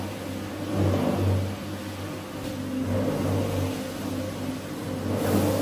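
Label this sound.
cleaning machine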